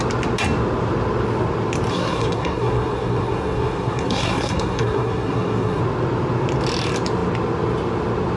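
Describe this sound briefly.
A long click-type torque wrench ratcheting on a 36 mm socket over repeated strokes while tightening a Ford F-150's front wheel-bearing hub nut.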